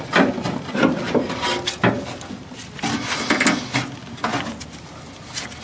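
Irregular metal clinks and knocks with some scraping as the hydraulic flow control valve cylinder head assembly is worked into place on the tractor and its bolts are started with a socket extension.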